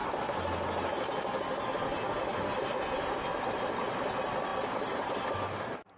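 Shantui crawler bulldozer with its diesel engine running and steel tracks clattering as it pushes sand with its blade. The sound stops abruptly near the end.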